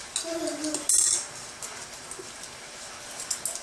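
A plastic spoon clatters briefly against a small ceramic bowl about a second in, followed by a couple of faint clicks.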